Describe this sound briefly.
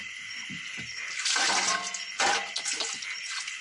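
Water sloshing in an aluminium basin as the basin is handled and set down on the ground.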